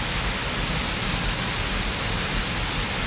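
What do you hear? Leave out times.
Spring-fed waterfall pouring out of the side of a mountain, a steady loud rushing of falling water close by.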